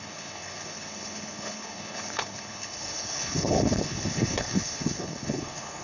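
Windmill softball pitch: a scuffle of cleats on the dirt circle as the pitcher strides and releases, then a sharp smack as the ball pops into the catcher's mitt about two-thirds of the way in. One other sharp smack comes earlier, about halfway between the start and the middle.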